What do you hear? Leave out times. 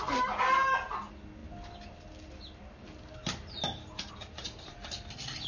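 Chickens in a farmyard: many short, falling peeps.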